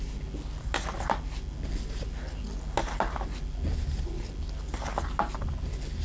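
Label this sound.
trading cards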